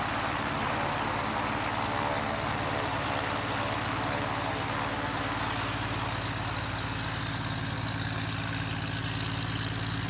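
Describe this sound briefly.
Single-engine aerobatic propeller plane's piston engine running steadily with a low drone as it taxis.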